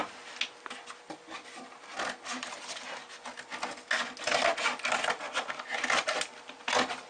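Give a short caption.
Cardboard and tape being handled and trimmed with a utility knife.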